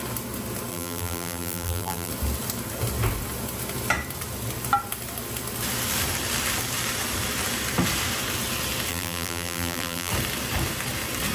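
Leftover sausage rice being stirred into onion and chicken frying in a hot pan: steady sizzling that grows a little louder about halfway through, with a few sharp knocks against the pan.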